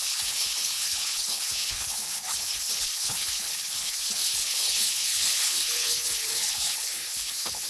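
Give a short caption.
Diced bacon and canned sweetcorn sizzling in a frying pan as they are stirred and tossed with a wooden spatula, with scraping strokes against the pan.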